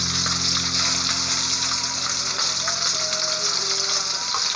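Small turmeric-coated fish sizzling and crackling in hot oil in a frying pan, with a spatula stirring them and one sharper click about halfway through.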